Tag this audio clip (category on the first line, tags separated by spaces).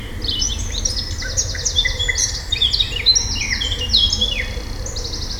Soundscapes > Nature
meadow phenological-recording raspberry-pi soundscape